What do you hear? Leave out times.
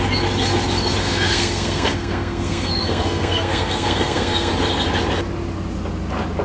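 Heavy diesel earthmoving machinery, dump trucks and a bulldozer, working stone fill.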